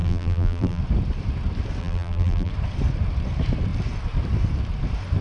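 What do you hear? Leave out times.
Wind buffeting the microphone of a camera riding along on a bicycle, a loud low rumble that rises and falls in gusts.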